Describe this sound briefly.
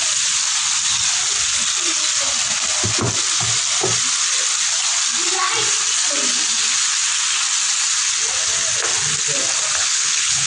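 Food frying in a hot pan: a steady sizzle, with a few light knocks.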